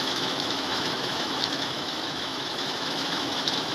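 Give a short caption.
Heavy rain falling steadily, pattering on a corrugated metal roof close by.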